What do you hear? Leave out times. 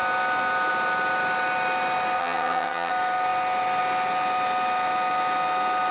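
Sikorsky S-76 helicopter's turbine engines and rotor running steadily on the pad, heard from inside the cabin: a constant whine made of several steady tones, with no change in pitch or level.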